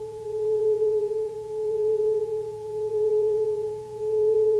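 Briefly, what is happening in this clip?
Metal singing bowl sung by circling a wooden stick round its rim.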